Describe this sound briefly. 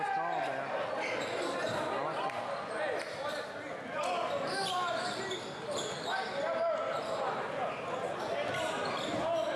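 A basketball bouncing on a hardwood gym floor during play, with sneakers squeaking and players' and spectators' voices echoing through the large gym.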